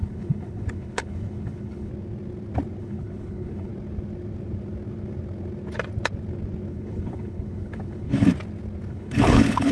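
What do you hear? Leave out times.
Sewing at a Juki industrial sewing machine: short irregular runs of stitching and fabric handling sounds.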